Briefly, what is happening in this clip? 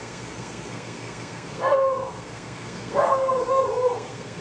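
Two whining calls over a steady hiss.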